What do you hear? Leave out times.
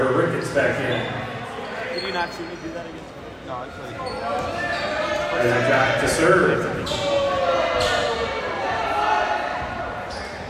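Echoing voices of players and spectators in a school gymnasium, with a volleyball bouncing on the hardwood court between points.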